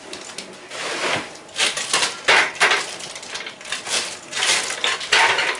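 Plastic wrapping crinkling and rustling as the wrapped metal legs of a telescope mount's tripod are handled and spread apart, with a few sharp knocks of the legs, the clearest about two seconds in and near the end.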